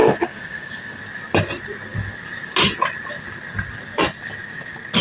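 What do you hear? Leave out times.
A metal slotted spoon knocking and scraping against the side of a metal cooking pot as a simmering curry is stirred: about ten irregular clinks.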